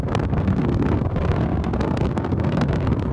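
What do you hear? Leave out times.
Steady wind and road noise from a fast-moving vehicle, air buffeting the microphone in a constant low rush.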